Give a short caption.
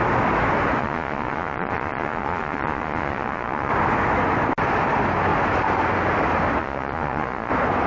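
Steady road traffic noise from a stream of cars crossing a bridge, an even rush of tyres and engines.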